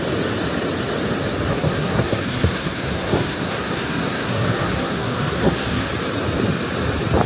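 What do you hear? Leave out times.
Released water rushing steadily out of a dam's open spillway gates.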